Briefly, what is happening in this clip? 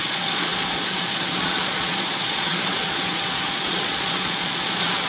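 Silk reeling machines running: a steady whirring hiss with a faint constant hum underneath.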